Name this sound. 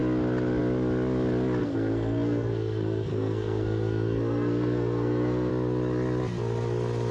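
ATV engine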